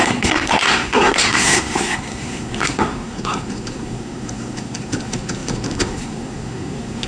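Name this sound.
plastic bag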